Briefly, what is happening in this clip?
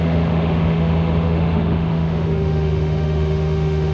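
Cat 304 mini excavator's diesel engine running steadily under hydraulic load while it digs a trench, with occasional sharp scrapes and knocks from the steel bucket in soil and stones.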